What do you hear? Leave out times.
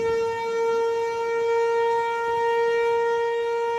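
American Signal T135 rotating outdoor warning siren sounding the Attack signal.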